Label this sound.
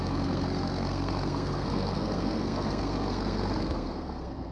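aircraft engine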